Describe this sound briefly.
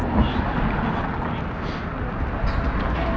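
Street ambience.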